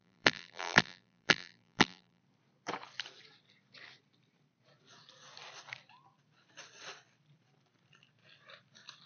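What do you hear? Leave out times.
A campfire of sticks and bamboo being tended.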